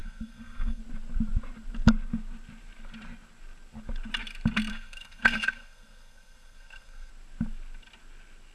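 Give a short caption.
Yamaha dirt bike engine running at low revs while the bike is paddled and pushed over a rough section of a dirt climb, with several sharp knocks and thumps from the bike and boots on the ground.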